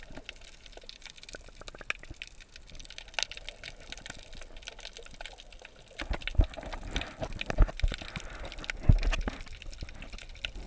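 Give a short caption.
Seawater moving around a camera dipped at and below the sea surface.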